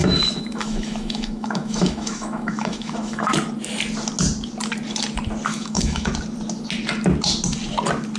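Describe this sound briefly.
Hands squishing and rubbing pork ribs in a thick marinade in a stainless steel bowl: irregular wet squelches and light clicks.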